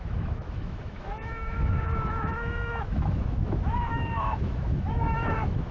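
Wind on the microphone and water rushing past a sailing catamaran make a steady low rumble. Over it come three drawn-out pitched calls: the first is long and held level for about two seconds, and the other two are shorter.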